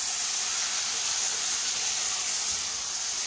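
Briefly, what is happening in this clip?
Cooked grass peas sizzling steadily in hot melted lardo in a stainless steel pot as they are stirred with a wooden spoon.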